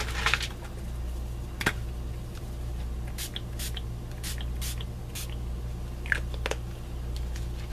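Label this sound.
spray bottle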